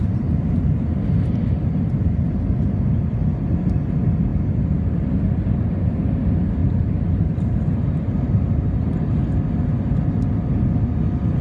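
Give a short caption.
Airliner cabin noise during the climb after takeoff: the jet engines and rushing air make a loud, steady roar, with a faint steady whine above it.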